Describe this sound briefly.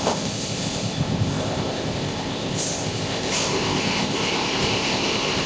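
CNC stone bridge saw running as its cutting head travels along the bridge and tilts: a steady mechanical rumble with a faint high whine.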